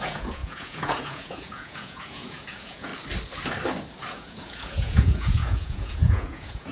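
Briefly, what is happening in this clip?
Beef cattle eating hay at a feed trough: rustling hay and chewing, with several louder low bursts of breath.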